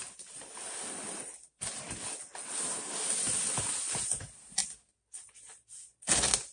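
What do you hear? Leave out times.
Foam packing blocks scraping against a cardboard box while crumpled packing paper rustles as the packing is pulled out. A few thumps come in between.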